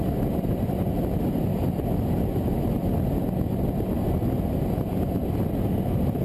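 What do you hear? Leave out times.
Sport motorcycle cruising at steady motorway speed, heard from its onboard camera: a constant engine note held at even revs under loud, steady wind and road rush.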